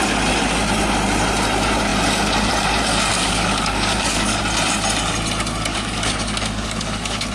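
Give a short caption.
Mahindra Arjun 555 DI tractor engine running steadily under load as it pulls a rotavator tilling the soil.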